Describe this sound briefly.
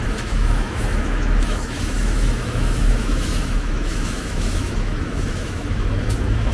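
City street noise: a steady hum of traffic on the avenue, with a low rumble underneath.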